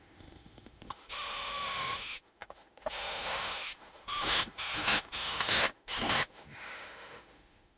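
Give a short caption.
Cordless drill boring holes into plywood in several short bursts, its motor whine wavering in pitch as it cuts.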